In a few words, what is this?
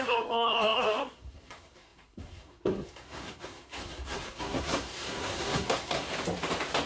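furniture handling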